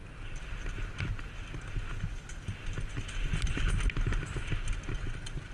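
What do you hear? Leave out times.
Downhill mountain bike clattering over a rough, rocky trail: chain and frame rattling and tyres crunching on dirt and stones, with a run of hard knocks.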